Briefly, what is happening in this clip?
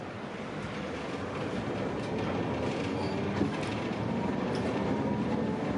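Streetcar pulling away from a stop, heard from inside the car.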